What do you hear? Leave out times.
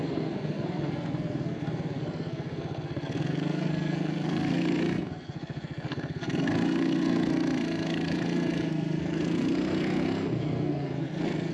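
Small single-cylinder four-stroke off-road engine running hard while being ridden.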